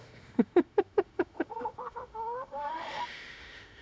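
Domestic hen cackling: a fast run of loud clucks, about five a second, that climbs into higher, drawn-out squawks and ends in one longer call. It is the cackle that hens who aren't laying keep up while another hen lays.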